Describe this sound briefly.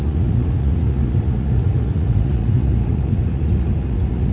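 Steady low rumble of an airliner's engines and airflow, heard from inside the passenger cabin as the plane descends on its landing approach.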